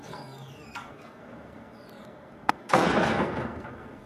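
A classroom door is opened with a few faint squeaks, gives a sharp latch click about two and a half seconds in, then shuts with a loud slam that rings out in the room.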